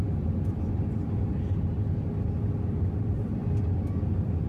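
Steady low rumble inside the cabin of an Airbus A320 in flight, engine and airflow noise heard from a window seat over the wing as the jet descends to land, with a faint steady hum above the rumble.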